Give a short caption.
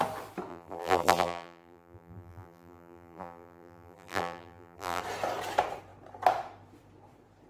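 Handling noises from a mango being cut with a small knife and pulled apart over a plate.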